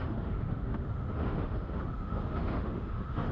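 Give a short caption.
Heavy wind rushing over the microphone during a fast downhill ride, steady throughout, with a constant high-pitched tone underneath and many short knocks scattered through it.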